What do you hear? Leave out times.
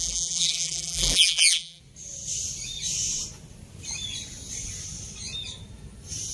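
Alexandrine parakeet giving two loud, harsh calls, each a quick pair of falling notes.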